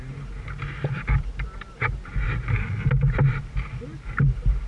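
Canoe being paddled: water splashing and swishing from the paddle strokes, with irregular sharp knocks, the loudest about three seconds in.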